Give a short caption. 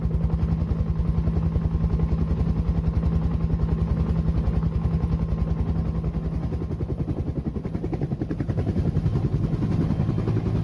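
Bell UH-1D Huey helicopter spooling up on its turbine engine.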